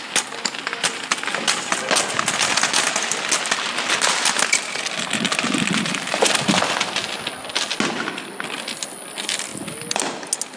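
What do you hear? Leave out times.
Neighbourhood fireworks and firecrackers going off on all sides: many sharp pops and bangs throughout.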